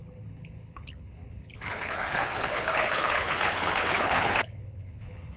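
Water pouring in a thin stream from a small brass kettle into a miniature clay pot, a steady splashing for about three seconds that starts and stops abruptly.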